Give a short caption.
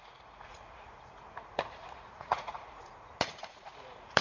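Shotgun shots from shooters on a trap line, a string of single sharp reports at irregular spacing, some loud and close and others fainter from stations farther down the line.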